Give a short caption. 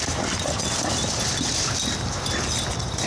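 Boxer dogs running and scuffling across the yard, their footfalls making irregular soft knocks.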